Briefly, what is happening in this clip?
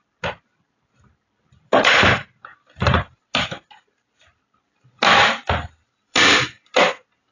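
Plastic guard cover of an LED monitor being pressed onto the chassis.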